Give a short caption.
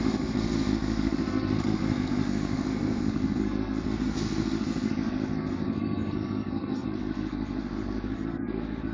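Motorcycle engine running at low, fairly steady speed during slow cone-weaving maneuvers.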